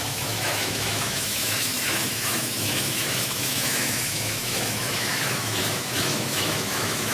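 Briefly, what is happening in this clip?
Handheld shower head spraying steadily, water splashing onto a wet Rottweiler's coat and the stainless steel bathing tub.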